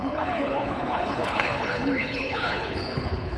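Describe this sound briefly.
Indoor basketball game on a hardwood court: a ball bouncing, sneakers squeaking in short chirps, and players' and spectators' voices echoing in the gym.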